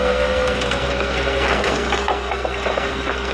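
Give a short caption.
Rollback tow truck's engine running steadily with a constant hum.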